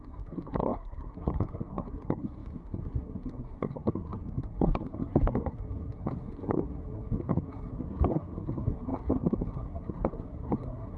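Mountain bike ridden fast over a rough dirt trail: a steady rumble from the tyres on the ground, broken by frequent sharp knocks and rattles as the bike jolts over bumps.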